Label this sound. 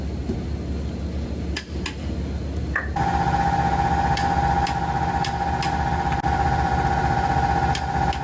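torque wrench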